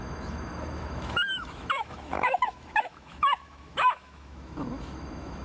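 Romanian Mioritic Shepherd puppy giving a quick run of about six short, high yelps and barks while scuffling with another young dog, starting about a second in.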